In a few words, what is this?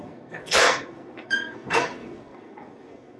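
knocks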